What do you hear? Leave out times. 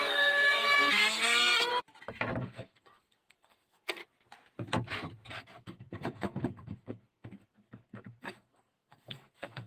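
A jigsaw cuts through a hardwood board.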